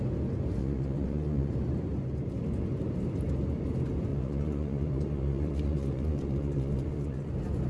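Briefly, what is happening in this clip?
Steady in-flight cabin noise of a Boeing 787.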